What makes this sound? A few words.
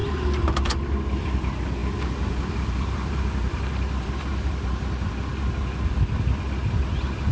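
car engine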